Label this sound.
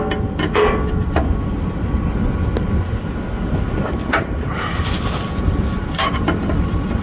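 hand tools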